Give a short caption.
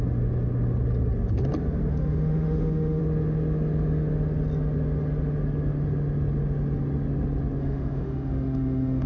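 2006 Honda Civic Si's four-cylinder engine running while the car is driven. Its note holds steady.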